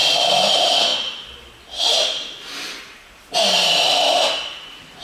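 Forceful hissing ibuki breathing of Sanchin kata: two long exhalations that start abruptly and trail off over about a second, each followed by a shorter breath in that swells and fades.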